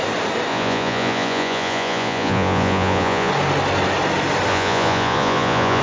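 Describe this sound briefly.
KiHa 261 series diesel express train running past on the adjacent track, its diesel engines working and wheels rolling on the rails in a steady din.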